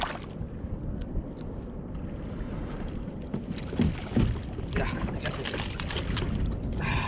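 Sea water lapping and splashing against a kayak as a hooked fish is brought up at its side, with two loud thumps about three and a half seconds in and smaller splashes and clicks after.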